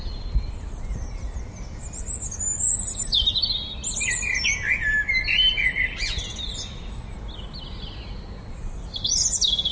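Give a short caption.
Songbirds singing in the open air.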